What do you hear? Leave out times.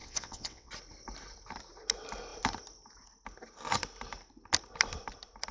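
Irregular clicks and knocks of footsteps and camera handling over a steady high-pitched insect trill.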